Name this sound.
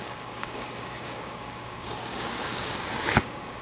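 pencil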